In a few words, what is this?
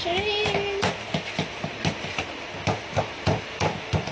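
hands patting dough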